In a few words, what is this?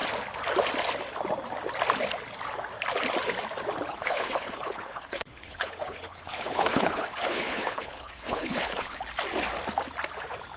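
wading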